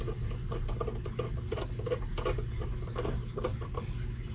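Irregular light clicks and ticks, a few a second, from fingers handling the metal case of an MFJ-870 SWR/watt meter as it is put back together. A steady low hum runs underneath.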